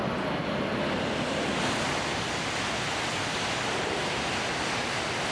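Tohoku Shinkansen E5 series Hayabusa coupled with an E6 series Komachi passing through the station at speed without stopping: a steady rush of air and wheel noise as the train goes by.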